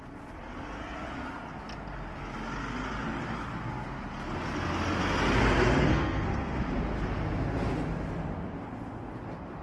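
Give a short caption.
Road traffic: a motor vehicle passes close by.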